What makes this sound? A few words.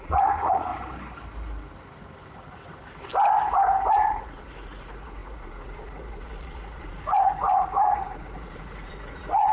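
dog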